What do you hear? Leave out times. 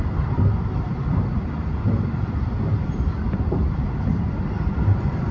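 Rapid Marine Liner electric train running at speed, heard from inside the carriage: a steady rumble of wheels on rail.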